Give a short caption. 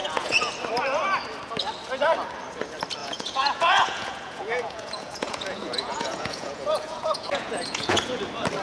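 Futsal ball being kicked and bouncing on a hard court, sharp knocks scattered through.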